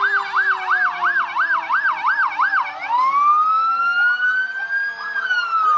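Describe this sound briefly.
Several fire truck sirens sounding at once as the trucks pass, overlapping long rising-and-falling wails with stretches of rapid yelping warble.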